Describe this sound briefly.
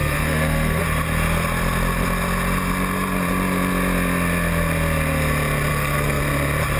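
Motorcycle engine running at road speed, its pitch rising and falling with the throttle through the bends.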